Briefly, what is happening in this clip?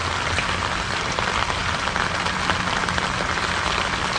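Steady rain falling, an even hiss dotted with many small drop impacts, holding constant throughout.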